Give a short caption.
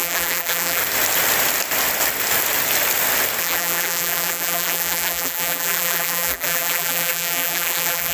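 Heavy rain falling steadily and splashing on wet pavement and puddles, with no thunder.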